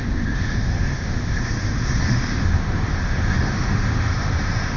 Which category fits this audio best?
Soundscapes > Nature